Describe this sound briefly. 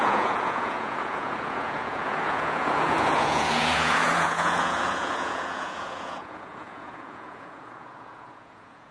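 Road vehicles passing.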